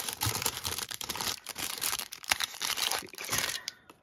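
Clear plastic packaging crinkling and crackling as it is handled, dying away shortly before the end.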